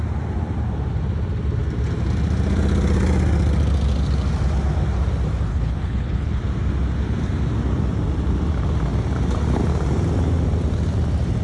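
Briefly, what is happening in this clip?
A line of road vehicles passing. A fire engine goes by early on.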